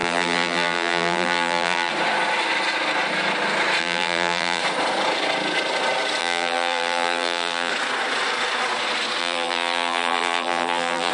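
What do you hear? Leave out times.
Helicopter flying overhead shortly after take-off, its rotors and engine making a loud, steady noise that holds level throughout.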